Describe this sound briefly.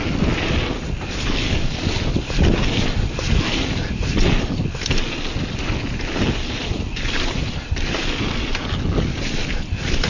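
Full-suspension mountain bike riding a slushy pump track: tyres hissing over wet ground, wind buffeting the action camera's microphone in uneven gusts, and scattered knocks and rattles from the bike over the rollers.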